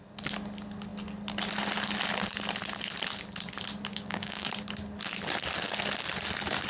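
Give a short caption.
Crinkly plastic wrapper of an Oreo biscuit pack being handled and torn open, rustling and crackling continuously.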